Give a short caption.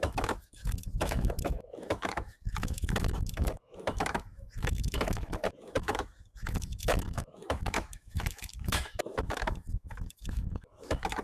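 Skateboard wheels rolling on a wooden quarter pipe, with the board repeatedly clacking and slapping down on the ramp's deck and coping during blunt kickflip attempts. It comes in short, abruptly chopped bursts, one attempt after another.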